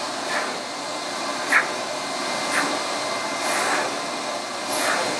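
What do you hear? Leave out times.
Metro Air Force Commander pet dryer blowing steadily at full power into a dog's coat.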